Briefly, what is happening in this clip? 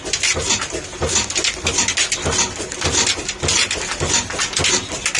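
Ruston Hornsby horizontal single-cylinder stationary engine running during startup.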